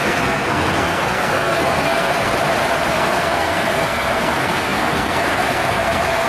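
Several O scale model trains running on metal track: a steady rolling rush of wheels and motors, with a faint steady whine.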